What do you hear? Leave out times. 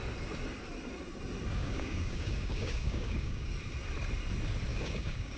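Wind buffeting the camera microphone over the rumble of a Nukeproof Mega enduro mountain bike's tyres rolling along a grassy dirt track.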